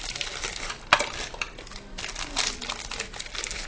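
Plastic Oreo biscuit wrapper crinkling and crackling as the biscuits are pulled out of it onto a plate, with a sharp click about a second in.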